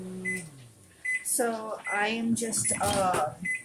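Microwave oven's running hum winding down and stopping about a second in, followed by a few short, high beeps. A voice talks quietly over it.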